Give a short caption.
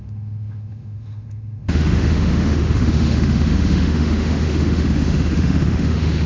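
US Army UH-60 Black Hawk helicopter running on the ground with its rotor turning.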